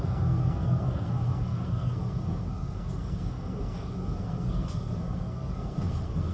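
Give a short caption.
Inside a Duewag GT8 eight-axle articulated tram: steady low running rumble of the car on the rails, with a few faint clicks.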